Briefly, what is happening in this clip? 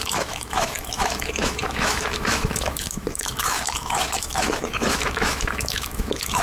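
Close-miked chewing of a mouthful of jjajangmyeon (black bean noodles): wet smacking and crunching mouth sounds.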